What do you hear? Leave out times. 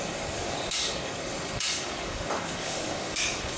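Several sharp clicks and knocks from the steel mixer-grinder jar and its lid under a hand pressing it down.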